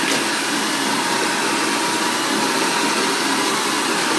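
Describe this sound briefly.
Several iRobot Roomba robot vacuums running together on carpet: a steady whirring of their motors and brushes.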